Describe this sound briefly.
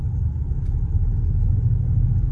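Low, steady rumble of a Kia car rolling slowly, heard from inside the cabin: engine and tyre noise with no other distinct events.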